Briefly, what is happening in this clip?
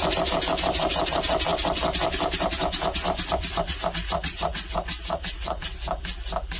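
Model single-cylinder horizontal mill engine running on compressed air.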